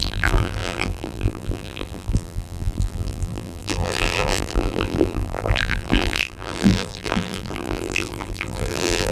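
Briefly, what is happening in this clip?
A person chewing and biting into boiled beef foot with rice eaten by hand.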